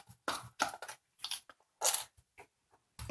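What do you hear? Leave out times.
Precision screwdriver turning out the small screws of a Texas Instruments TI-82 calculator's plastic back case: scattered faint clicks and scrapes of the tool, screws and plastic being handled.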